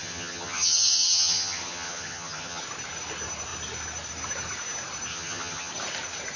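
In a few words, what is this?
bird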